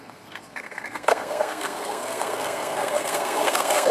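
Skateboard wheels rolling over rough asphalt: a sharp knock about one and a half seconds in, then a steady rolling rumble that grows louder as the board comes up close.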